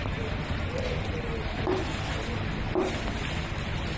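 Wooden spatula pushing saucy sweet-and-sour vegetables out of a wok onto fish in a ceramic dish, with two sharp knocks about two and three seconds in.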